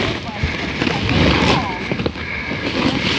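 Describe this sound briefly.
Dry corn ears being emptied from mesh sacks into a large bulk bag.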